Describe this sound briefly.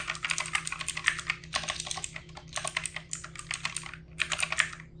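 Typing on a mechanical computer keyboard: quick runs of key clicks broken by short pauses, with a faint steady hum underneath.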